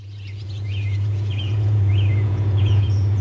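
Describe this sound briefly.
Outdoor ambience that fades in.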